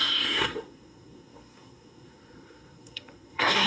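A woman's two sharp, breathy exhalations through the mouth as she reacts to the heat of cayenne-spiced food: a hissing breath lasting under a second at the start, and a shorter, louder one near the end.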